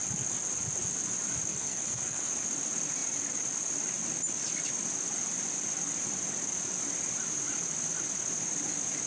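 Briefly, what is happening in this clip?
Insect chorus, a faint, steady, high-pitched chirring that never pauses, with three brief soft knocks spread through it.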